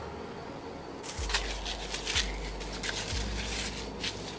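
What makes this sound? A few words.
seeds scattering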